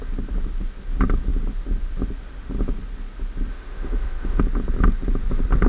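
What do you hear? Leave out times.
2014 Ford F-150 pickup driving over uneven beach sand, heard from a camera mounted outside on the hood.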